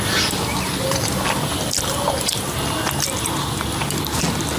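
Eating by hand: fingers mixing rice and egg curry on a steel plate, with chewing and small scattered clicks over a steady low background hum.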